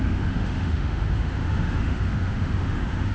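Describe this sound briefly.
Busy street ambience: a steady rumble of road traffic with indistinct voices of people around.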